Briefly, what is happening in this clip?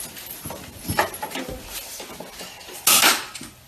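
A few sharp plastic clicks and knocks.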